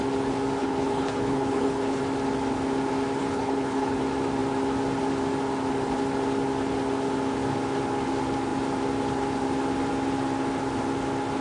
boat in water goin